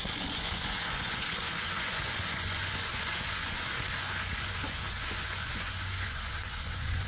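Wet onion paste sizzling hard in hot mustard oil with cumin seeds in a kadhai, stirred with a wooden spatula; the sizzle eases off slowly.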